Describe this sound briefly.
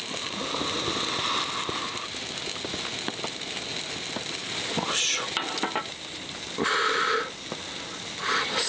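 Heavy rain pattering on the tent, mixed with chicken-and-leek yakitori skewers sizzling on a small wire-mesh grill. A few short murmurs and hums from a man break through now and then.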